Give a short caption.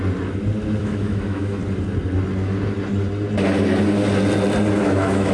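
Greenworks Optimus Z 36-inch electric stander mower running at its slowest blade speed while cutting grass, a steady electric hum from the spinning blades.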